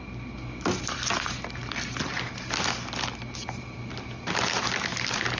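Plastic shipping mailers and packaging crinkling and rustling as they are handled, in irregular spells: from about half a second in, then again near the end.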